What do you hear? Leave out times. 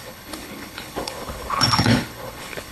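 Cardstock being handled on a craft mat: faint paper rustles and small taps.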